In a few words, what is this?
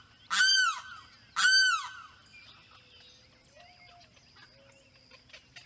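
limpkin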